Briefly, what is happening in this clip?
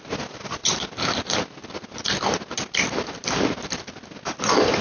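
Takis rolled tortilla chips being chewed, a quick irregular run of crisp crunches.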